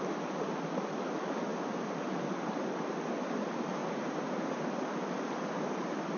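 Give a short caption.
Shallow river running steadily over a stony riffle, a constant rushing of water.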